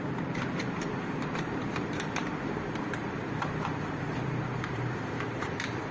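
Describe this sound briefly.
Light clicks and taps from hands handling a laptop's bottom case, scattered irregularly over a steady low background hum.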